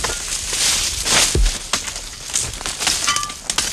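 Machete chopping through sugarcane stalks: a string of sharp cracks and knocks, some with a brief ringing, and a heavier swish and thud about one and a half seconds in.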